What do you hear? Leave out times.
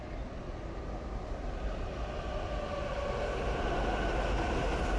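Taichung MRT Green Line train pulling into the station, its wheels and motors whining in several tones that swell and sink in pitch as it brakes to a stop.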